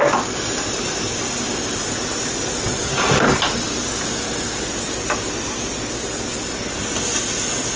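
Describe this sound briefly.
A few light knocks and clicks of wires and small parts being handled on a hexacopter frame, over a steady hiss.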